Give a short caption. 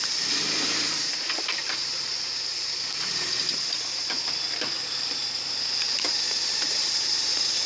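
Suzuki Samurai crawling slowly over rocks.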